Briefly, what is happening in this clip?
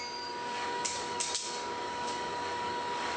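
Blacksmith's hand hammer striking red-hot steel on an anvil, about a dozen blows in small irregular clusters, each with a short metallic ring.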